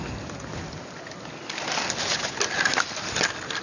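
Dry leaf litter rustling and crackling, growing busier in the second half with a few sharp clicks and snaps.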